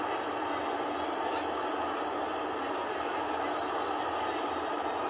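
Starship Super Heavy booster's Raptor engines at liftoff: a loud, steady, unbroken roar.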